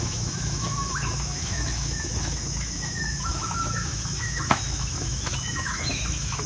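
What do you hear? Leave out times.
Outdoor forest ambience: a steady high-pitched insect drone with scattered short bird chirps throughout, over a low steady rumble and a few faint clicks.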